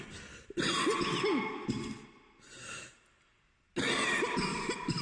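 A person coughing in two short fits, about three seconds apart, each starting suddenly.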